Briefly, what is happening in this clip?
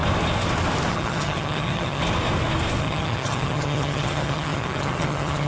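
Vehicle driving along a gravel road: steady engine hum with tyre and road noise.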